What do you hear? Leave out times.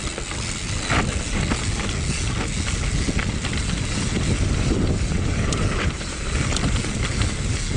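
Wind buffeting the microphone and a bicycle rattling on a fast descent over rough ground, with scattered clicks and knocks.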